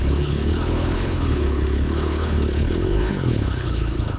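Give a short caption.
A 2009 KTM 530 EXC's single-cylinder four-stroke engine being ridden on a dirt trail, the revs rising and falling over and over as the throttle is worked.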